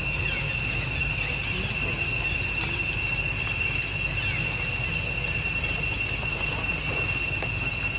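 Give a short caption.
Insects droning steadily at one high pitch, with a low rumble underneath.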